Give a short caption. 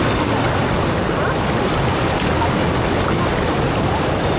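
Rushing river water pouring over rocks, a steady, even roar of flowing water.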